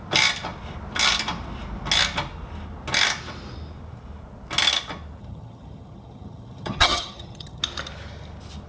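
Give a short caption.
Socket ratchet clicking in short bursts of quick strokes, tightening the exhaust muffler's mounting bolts, with metal clinks between the bursts.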